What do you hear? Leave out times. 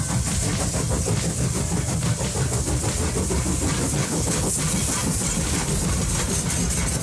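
Battery-powered TrackMaster toy train engines running around plastic track. Their small motors give a steady whir, with rapid clicking as the wheels run over the track.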